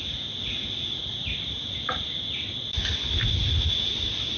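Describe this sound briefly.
Steady, high-pitched drone of insects in the background.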